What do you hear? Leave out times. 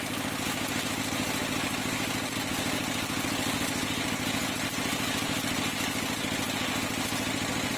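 Engine-driven circular sawmill running with its large blade spinning free, no wood in the cut: a steady, unchanging engine sound with the whir of the blade.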